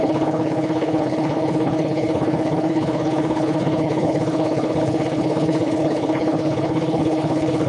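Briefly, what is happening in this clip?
Air compressor running with a steady hum, with the steady hiss of compressed air through a spray gun as it sprays black paint.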